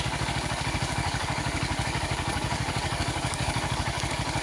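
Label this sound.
vehicle engine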